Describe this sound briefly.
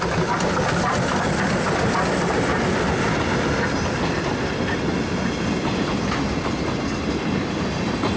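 C58 steam locomotive approaching and passing with steam hissing.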